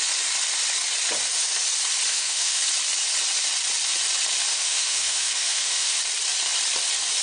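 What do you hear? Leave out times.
Slices of pork sizzling steadily on a round Korean BBQ tabletop grill plate, with a few light clicks as metal tongs turn the meat against the plate.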